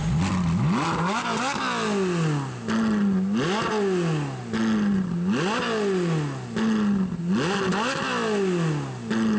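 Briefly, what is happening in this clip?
High-performance car engines accelerating hard, pitch climbing through several quick upshifts.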